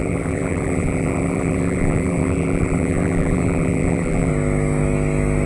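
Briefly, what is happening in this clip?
Steady electrical mains hum with a buzz of many overtones and a thin high whine above it. This is a blank stretch of the recorded track with no programme sound.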